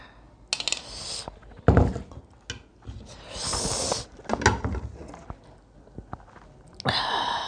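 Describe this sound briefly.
Close-miked mukbang eating sounds: a spoon ladling fish curry onto a plate, fingers mixing rice and curry, chewing, and several loud breaths through the nose.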